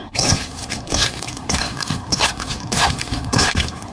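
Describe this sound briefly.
Minced shrimp filling worked by hand in a stainless steel bowl.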